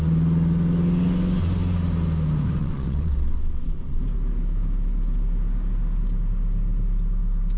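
Engine of a K-series-swapped Honda Civic EK heard from inside the cabin, running with a steady low note that drops in pitch a little under one and a half seconds in. About three seconds in it falls away to a steady low idle rumble.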